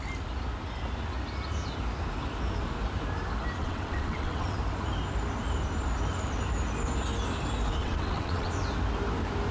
Soundscapes > Nature
Summer Forrest ambience, Balcome, East Sussex, UK
Forrest ambience, recording in a forrest near Balcombe, East Sussex - UK. 6/6/25
birds, birdsong, field-recording, forrest, nature, summer, UK